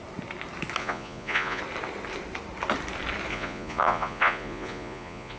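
Footsteps crunching on the loose rock and rubble of a limestone cave floor, in irregular steps and scrapes, the loudest pair of steps about three and a half seconds in.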